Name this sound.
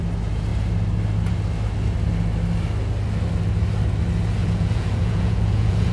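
engine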